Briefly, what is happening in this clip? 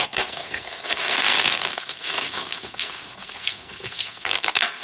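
Oven-baked dry floral foam being broken and crumbled by hand.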